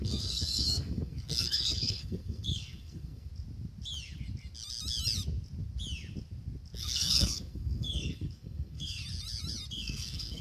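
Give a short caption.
A bird calling over and over at a cat in the tree.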